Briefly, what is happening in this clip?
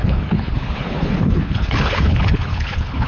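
Wind buffeting the microphone in gusts.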